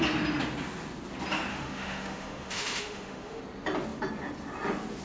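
A lion's deep growl fading out behind steel cage bars, followed by a few scattered knocks and rattles from the metal cage fittings.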